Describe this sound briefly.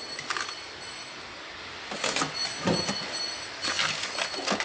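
Plastic storage baskets being slid out of and pushed back onto a cabinet shelf: a string of light knocks and scrapes, with a clink from the bottles inside.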